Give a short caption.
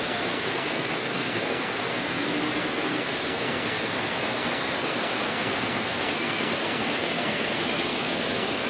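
Shallow rocky stream rushing steadily over stones: a constant, even noise of flowing water.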